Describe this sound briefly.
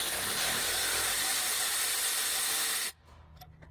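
Wrench work on an engine-bracket bolt: irregular metallic clicks and clinks.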